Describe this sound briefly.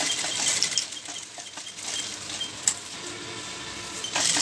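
Industrial lockstitch sewing machine stitching lace onto a fabric waistband in several short runs with pauses between them. A steady motor hum continues underneath.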